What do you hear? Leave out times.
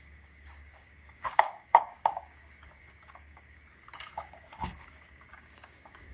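Scattered clicks, taps and short scrapes of hard plastic being handled as a battery pack of 18650 cells is worked out of a handheld vacuum's plastic housing.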